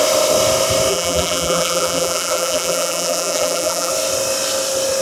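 Portable refrigerant recovery machine running steadily, its compressor and fan making a constant mid-pitched hum over an even hiss as it pulls R-410A refrigerant out of the system into a recovery tank.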